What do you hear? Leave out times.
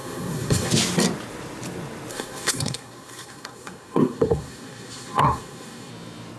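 Handling sounds of a cardboard model gun: light rubs and clicks of cardboard parts.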